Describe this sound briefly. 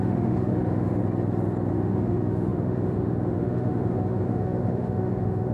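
A 1/8-scale ride-on miniature locomotive running steadily with a constant engine-like hum, hauling riding cars.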